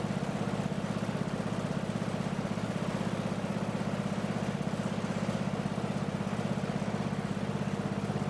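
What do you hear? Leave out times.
Briggs & Stratton 16 HP cast-iron single-cylinder L-head engine running steadily on its test run after a fresh overhaul.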